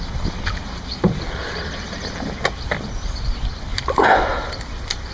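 Low rumble of wind and handling on the microphone, with a few light clicks and a short rustle about four seconds in.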